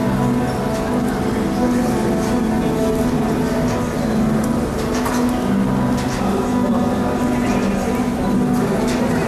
The square is surrounded by the cathedral Sv. Stosije/ Saint Anastasia, two Cafes and the Theological Seminar. Inside the Seminar someone is playing piano, noise from the cafes, groups of people crossing the square, muttered conversations.